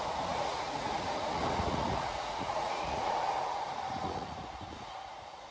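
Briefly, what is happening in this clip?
Freight train of empty open box wagons rolling past, wheels rumbling and clattering over the rails with a steady hiss.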